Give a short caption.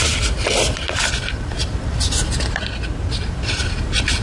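Sheet of A4 paper rustling and crackling as hands fold and crease an origami box lid: a dense, irregular run of short rustles, rubs and crisp creasing sounds.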